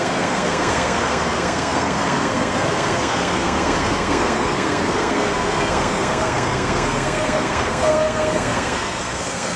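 Milk tanker semi-truck's diesel engine running as it pulls slowly into an enclosed receiving bay, under a loud, steady noise that fills the whole range. The engine's low sound swells for a few seconds around the middle.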